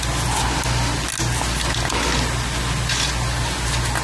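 Scattered small metal clicks of a little Allen wrench working the screws of the scope rings as they are snugged down, the loudest about a second in, over a faint steady hum.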